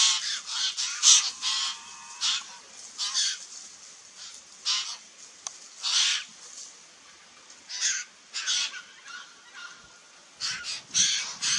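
Harsh, rasping bird calls repeated in short bursts, from an Australian magpie and white-winged choughs squabbling. The calls come in a quick cluster at first, spread out through the middle and bunch up again near the end.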